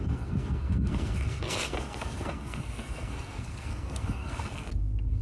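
Footsteps on paving and the jostling and rustle of a paper takeout bag in an insulated delivery bag as it is carried. About five seconds in the sound cuts to the steady low hum of a car interior.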